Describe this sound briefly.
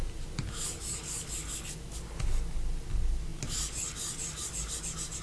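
Apple Pencil tip rubbing across an iPad Pro's glass screen as strokes are drawn.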